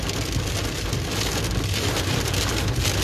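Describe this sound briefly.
Heavy rain drumming on a car's windshield and roof, heard from inside the moving car, with a low rumble of engine and road beneath.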